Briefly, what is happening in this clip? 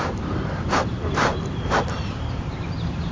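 A person blowing puffs of breath.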